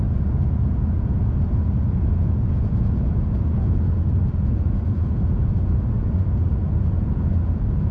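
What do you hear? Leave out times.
Steady cabin noise of an Embraer E145 regional jet: a constant low rumble from its rear-mounted Rolls-Royce AE 3007 turbofans, with a faint steady whine above it.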